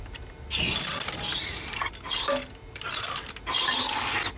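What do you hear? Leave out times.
Legged robot driven by pneumatic artificial muscles moving its legs: about four short bursts of hissing air from its air muscles and valves, with metallic clicks and clatter between them.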